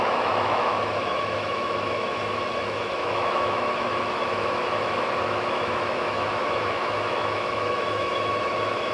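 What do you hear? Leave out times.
A large car ferry's engines and ventilation machinery running as it comes alongside the quay.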